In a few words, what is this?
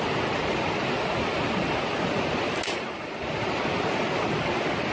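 stream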